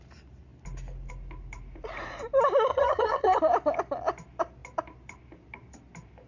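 A young woman laughing, a choppy burst of giggling lasting about two seconds, starting a little over one and a half seconds in.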